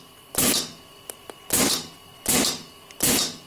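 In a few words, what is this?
solenoid valve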